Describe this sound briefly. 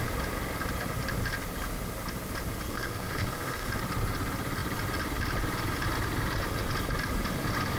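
Suzuki Gixxer single-cylinder motorcycle engine running steadily at low speed over a rough dirt lane, with a steady mix of engine and road noise.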